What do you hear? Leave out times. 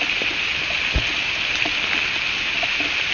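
Steady rain hiss over the nest webcam's microphone, with scattered single drop ticks.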